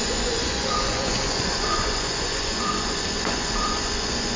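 Steady hiss of operating-room equipment, with a short high beep about once a second from a patient monitor's pulse tone and one sharp click about three and a half seconds in.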